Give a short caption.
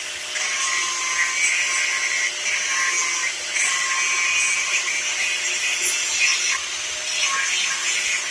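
Electric angle grinder with a yellow abrasive disc, running with a steady high-pitched whine as it grinds a metal motorcycle grab handle. The rasp swells and eases as the disc is pressed on and lifted.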